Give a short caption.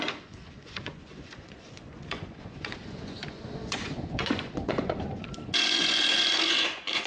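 PEX cutter snipping through half-inch PEX tubing: a scattered series of sharp clicks and snaps.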